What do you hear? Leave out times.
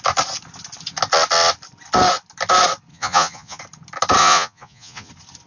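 Ratchet wrench clicking in short quick runs, with metal clicks and knocks, as bolts are worked loose on a Volkswagen 020 transmission case.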